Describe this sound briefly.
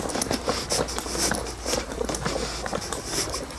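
Footsteps on a dirt-and-gravel canal towpath: a steady run of small irregular scrapes and clicks.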